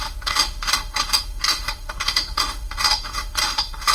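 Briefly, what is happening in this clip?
Rapid, irregular clicking as the tub drain strainer is unscrewed out of the standing-waste tub shoe, the threaded parts ticking as they turn.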